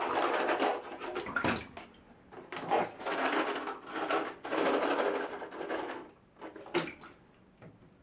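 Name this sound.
bathwater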